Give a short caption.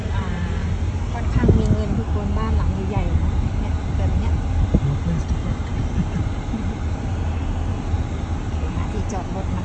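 Steady low rumble of a car driving slowly, heard from inside the cabin, with faint voices in the background.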